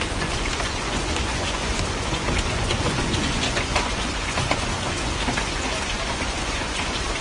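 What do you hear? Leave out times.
Steady rain falling, with individual drops striking close by.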